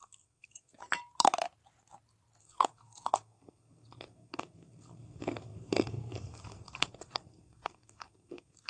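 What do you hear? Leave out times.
Baked clay being chewed.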